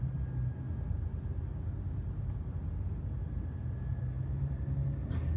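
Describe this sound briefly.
City bus #184 of Honolulu's The Bus under way, heard from inside.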